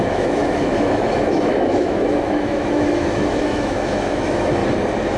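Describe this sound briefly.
Electric passenger train running along the track: a steady rumble of wheels on rails with occasional clicks over joints.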